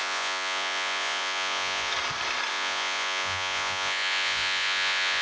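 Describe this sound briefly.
Milling machine running an end mill across the side of a pillow block bearing housing, fed steadily along in a light cut: a steady hum of the spindle and drive with the hiss of metal being cut and chips flying.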